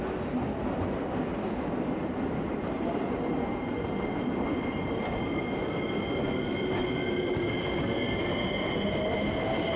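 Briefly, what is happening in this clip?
Electric commuter train at a station platform: wheels and running gear rumble under steady high squealing tones.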